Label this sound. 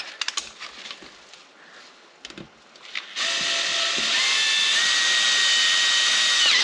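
cordless drill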